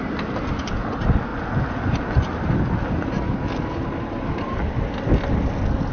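Wind buffeting the unshielded microphone of an action camera on a moving bike: an uneven low rumble with irregular gusts, over road noise.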